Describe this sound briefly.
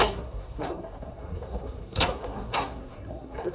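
Foosball table in fast play: sharp clacks of the ball being struck by the plastic men and knocking off the walls and rods, irregular.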